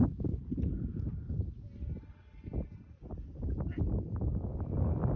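Irregular low rumbling and buffeting, like wind on the microphone or handling of a walking camera, with faint bleating of farm livestock about two to three seconds in.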